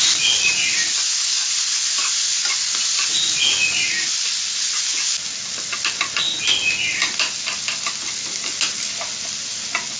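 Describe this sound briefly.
Grated carrot, potato and onion sizzling in a nonstick frying pan.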